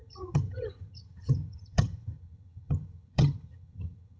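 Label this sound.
football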